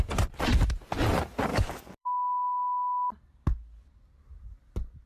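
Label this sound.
cat toy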